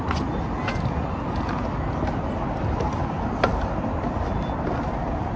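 Footsteps knocking a few times on the wooden boards of a footbridge, over a steady low outdoor rumble.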